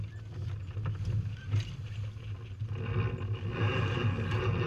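Strong wind buffeting the microphone with a steady low rumble, over water rushing along a sailboat's hull. A louder wash of spray and breaking bow wave comes from about three seconds in.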